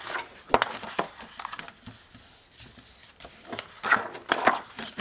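Hands rubbing and smoothing glued paper down onto a paper bag and shifting the sheets about, giving soft paper rustles and scattered light taps, with one sharp tap just under a second in.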